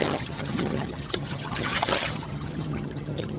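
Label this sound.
fish splashing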